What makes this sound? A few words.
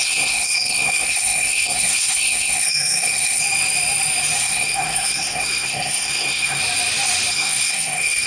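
insects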